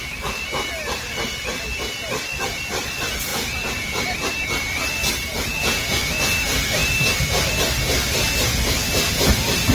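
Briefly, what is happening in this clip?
Peppercorn A1 Pacific steam locomotive 60163 Tornado approaching and passing close by, its regular exhaust beats and steam hiss growing louder.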